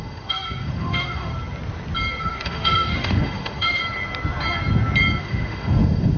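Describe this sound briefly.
A horn or whistle giving a string of short blasts at one steady pitch, with gaps between them, over a low rumble.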